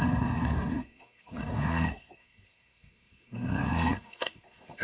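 Adult sow grunting in long, low calls, four of them with short pauses between, the last the loudest.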